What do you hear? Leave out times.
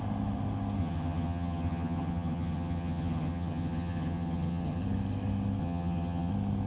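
Caterpillar D6R XL bulldozer's diesel engine running steadily under load while it pushes dirt.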